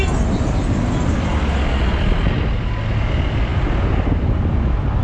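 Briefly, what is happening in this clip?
Steady road and engine rumble from a moving vehicle.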